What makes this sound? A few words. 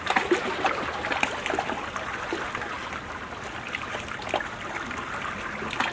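kayak paddle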